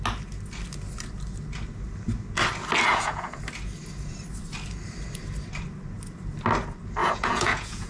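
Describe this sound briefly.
Handling noise: a USB charging cable being uncoiled and a small plastic battery charging box being moved on a desk, heard as scattered clicks, knocks and rustles at irregular intervals.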